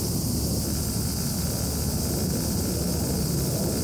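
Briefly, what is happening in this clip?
Steady outdoor ambience: a low rumble and a high hiss, with a few faint ticks.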